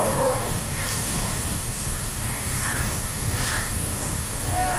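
A few faint crow caws, the last one near the end a clearer falling call.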